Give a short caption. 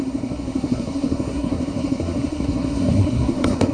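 An engine running steadily in the background, with an even pulse.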